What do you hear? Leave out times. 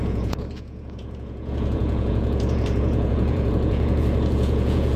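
Transit bus heard from inside the passenger cabin while under way: the engine and drivetrain give a steady low drone.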